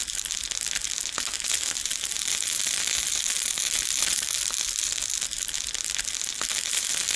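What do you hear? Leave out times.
Buttermilk-battered banana pieces deep frying in hot oil: a steady, dense crackling sizzle.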